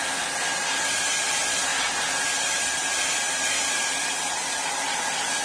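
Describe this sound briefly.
Handheld hair dryer blowing steadily on a wet ink wash on paper: an even rushing of air with a thin steady whine, the hiss swelling and easing slightly as the dryer is moved over the sheet.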